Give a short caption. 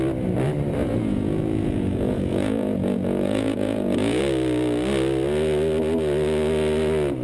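A single-cylinder sport quad (ATV) engine revving hard under race throttle, its pitch climbing and dropping over and over as the rider accelerates, backs off and changes gear, heard close up from the rider's helmet.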